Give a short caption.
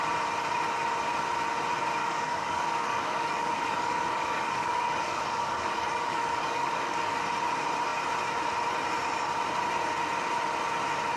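Metal lathe running with a steady whine, its chuck spinning a metal bar as the tool turns it down to a smaller diameter in a step.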